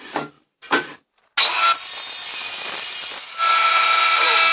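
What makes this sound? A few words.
table saw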